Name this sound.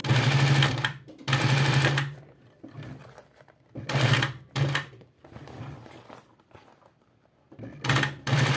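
sewing machine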